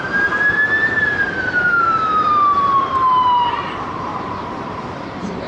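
An emergency vehicle's siren sounding one long wail: it climbs to its peak about a second in, then slowly falls in pitch and dies away about four seconds in, over steady street traffic noise.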